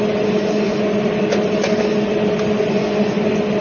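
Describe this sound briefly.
Hobart Handler 120 MIG welder running flux-core wire, its arc crackling in short bursts.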